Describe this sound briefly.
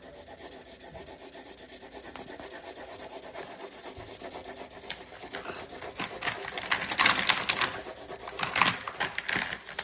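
Black Sharpie felt-tip marker scribbling back and forth on paper lying on a wooden table, colouring in a large area.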